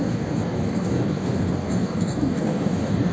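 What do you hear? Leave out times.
Heavy lorry's diesel engine running with a steady low rumble as the articulated rig creeps across a snow-covered roundabout, struggling on the slippery surface under the snow.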